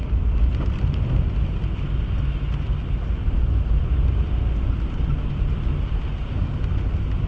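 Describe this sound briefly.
Steady low rumble of a car driving on a highway, engine and tyre noise, with a few faint clicks.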